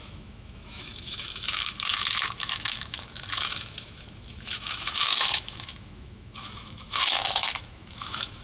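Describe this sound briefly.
Monkey nuts (peanuts in their shells) being crushed and cracked between the hands close to a microphone.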